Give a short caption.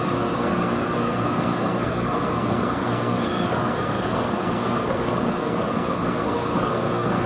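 York package air conditioner running in cooling mode, its Copeland scroll compressor giving a steady hum that does not change, with a hard start kit fitted to the compressor.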